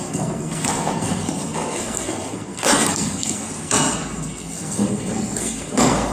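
Cardboard carton being opened by hand: packing tape pulled off, then the flaps lifted, with a string of sharp scrapes and knocks every second or two.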